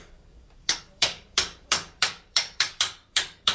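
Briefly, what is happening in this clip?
Hand tools knocking and clicking on a bicycle's metal parts while its saddle is fitted.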